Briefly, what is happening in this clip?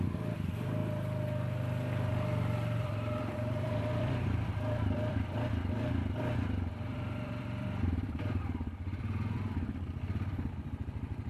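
Honda Foreman ATV engine running steadily as the quad wades through deep pond water.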